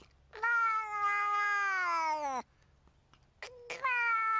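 Domestic cat meowing: one long drawn-out meow of about two seconds that sinks in pitch at the end, then after a short pause a second long meow that starts near the end.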